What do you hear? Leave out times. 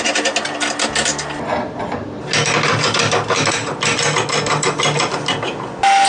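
Metal clicks, rattles and rubbing as a steel lead screw is handled, threaded into and turned by hand in a homemade steel vise body.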